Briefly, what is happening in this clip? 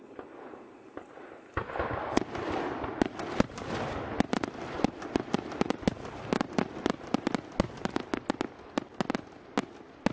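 Fireworks display: a fading rumble from an earlier burst.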